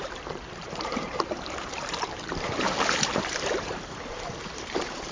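Fast-flowing river water rushing over a shallow bed, with scattered sharp splashes and knocks, a little louder around the middle.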